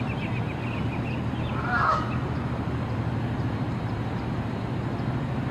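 A single Canada goose honk about one and a half seconds in, over a steady low background rumble.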